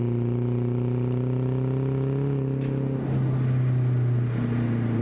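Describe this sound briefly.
2010 Mazdaspeed3's turbocharged 2.3-litre four-cylinder running through an X-Force 3-inch turbo-back exhaust with a single high-flow cat while the car is driven. The engine note climbs slowly under way and dips briefly several times as the revs change.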